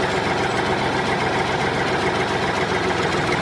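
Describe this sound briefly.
Tractor engine idling steadily.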